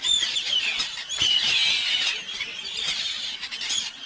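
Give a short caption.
A large flock of seabirds calling overhead: many shrill, overlapping calls, each a short falling cry, without a break.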